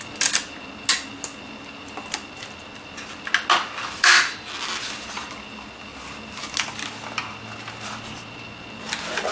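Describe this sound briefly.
Unpacking noises as a plastic metal detector is lifted out of its cardboard box: scattered rustles of cardboard and paper and light plastic knocks and clicks.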